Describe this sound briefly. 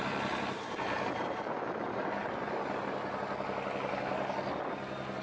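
Turbocharged Komatsu diesel engine of a 75-ton rice cargo boat running steadily while the boat is under way: a loud, constant drone with a steady low hum.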